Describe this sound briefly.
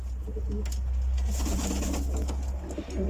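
A loft full of domestic pigeons, Polish show homers and Silesian shield pigeons, cooing: short, low coos overlapping one after another.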